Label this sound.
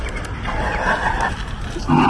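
livestock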